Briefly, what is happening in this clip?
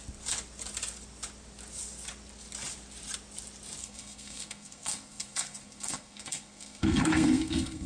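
A deck of oracle cards being shuffled and handled.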